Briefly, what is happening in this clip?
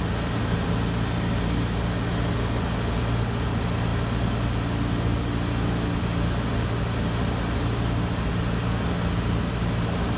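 Cessna 152's four-cylinder engine running steadily in flight, a low drone under a strong rush of airflow over the outside-mounted camera.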